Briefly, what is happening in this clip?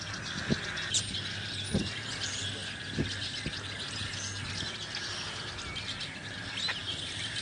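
Outdoor natural ambience of many birds chirping in short, scattered calls.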